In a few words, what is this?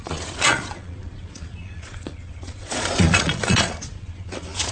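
tarp bar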